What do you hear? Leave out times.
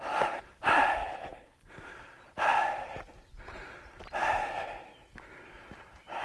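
A hiker breathing heavily while climbing a mountain trail.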